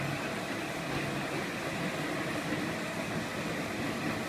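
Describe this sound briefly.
Remote-control planetary concrete floor grinder running steadily, its electric motor driving the diamond grinding heads over the concrete: a loud, even machine drone with several held tones over a grinding hiss.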